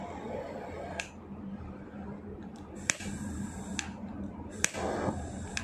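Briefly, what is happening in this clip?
Butane lighter flame hissing against a self-igniting charcoal disk. The hiss weakens and stops.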